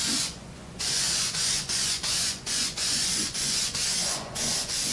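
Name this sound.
spray can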